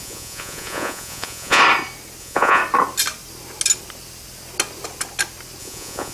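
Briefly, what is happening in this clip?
Small sledgehammer striking hot steel held in the hardy hole of a steel anvil block, forging the shoulder of a hardy tool.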